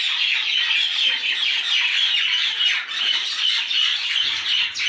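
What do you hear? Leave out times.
Many birds calling at once, a dense, continuous chatter of chirps and squawks.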